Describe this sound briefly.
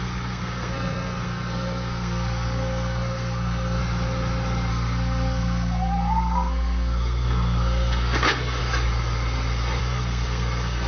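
Caterpillar tracked excavator's diesel engine running steadily as it digs and swings loads of soil, with a few sharp knocks, three in all.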